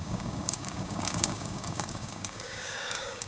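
Small wood fire crackling, with scattered sharp pops over a low rushing noise.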